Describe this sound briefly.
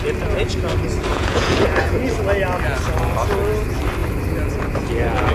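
Indistinct chatter of voices around a softball field over a steady low rumble.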